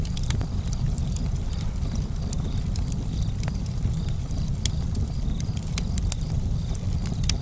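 Log fire burning: a steady low rumble with irregular sharp crackles and pops.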